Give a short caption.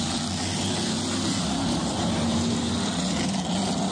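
NASCAR Whelen Modified race cars' V8 engines running hard as the field passes by on the track, a loud steady engine drone throughout.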